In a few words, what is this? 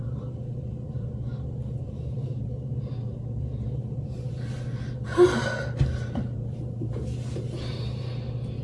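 gasp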